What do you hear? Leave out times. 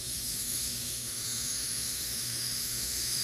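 Aerosol can of spray adhesive hissing in two long sprays.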